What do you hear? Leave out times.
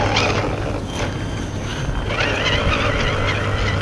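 Tamiya CR-01 RC rock crawler driving: its small electric motor and gearbox whine over a rough crunch from the tyres.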